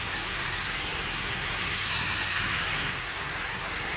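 Steady low mechanical hum with a hiss over it, a motor running without change.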